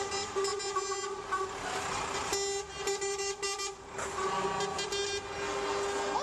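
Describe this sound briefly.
Lorry air horns sounding again and again, often overlapping in long held tones, as a line of articulated lorry tractor units drives slowly past, over the running of their diesel engines.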